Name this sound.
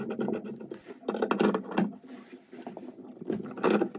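hand tools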